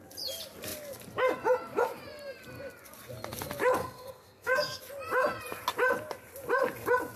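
Dog barking repeatedly: about eleven short, sharp barks in irregular runs, starting a little over a second in.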